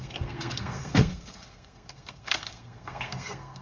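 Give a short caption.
Kitchen handling noises: a steel knife and hands knocking and clicking on a wooden cutting board as a bunch of green onions is picked up.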